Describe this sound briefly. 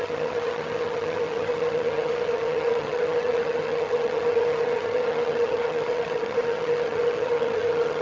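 A steady, unchanging hum at one mid pitch over a soft hiss.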